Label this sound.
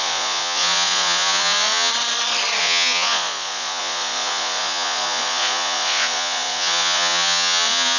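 quadcopter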